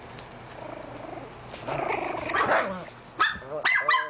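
Miniature pinscher puppy, about four weeks old, growling roughly in play about two seconds in, then letting out a few short, high-pitched yaps near the end.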